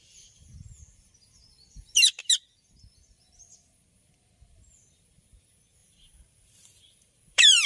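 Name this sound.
parakeet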